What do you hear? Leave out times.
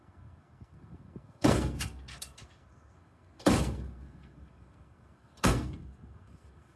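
The steel cab door of a 1948 Ford F1 pickup being shut hard again and again to check its fit after adjustment. There are five heavy thuds, each ringing briefly through the cab.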